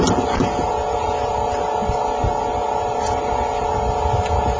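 A steady hum with a low rumble underneath, and a few short knocks within the first second.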